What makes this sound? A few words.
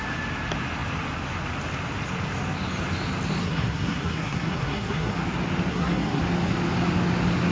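traffic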